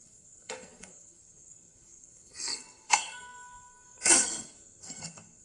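A stainless steel lid clanking against a metal kadai as it is handled and set on the pan: about five knocks, one ringing on briefly about three seconds in, the loudest clank a little after four seconds.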